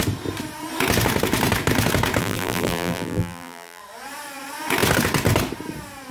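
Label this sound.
toy blaster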